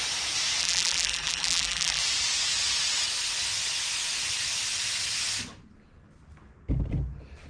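A loud, steady hiss of gas under pressure lasting nearly six seconds, cutting off sharply, followed about a second later by a low thump.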